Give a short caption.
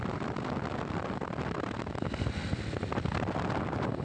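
Wind rushing over the microphone and road noise of a motorcycle travelling at speed, a steady loud rush.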